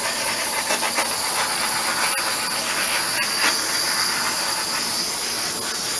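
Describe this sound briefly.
Steady hissing from a handheld heat tool passed back and forth over a wet acrylic pour painting, with scattered faint ticks.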